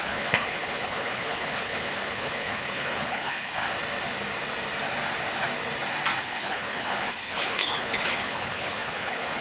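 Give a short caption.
A lampworking bench torch burning with a steady hiss as glass is heated in the flame.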